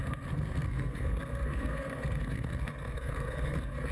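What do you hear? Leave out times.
Steady loud rumble of wind and road vibration on a bike-mounted action camera as a mountain bike's knobby tyre rolls downhill over gravel and a dirt track.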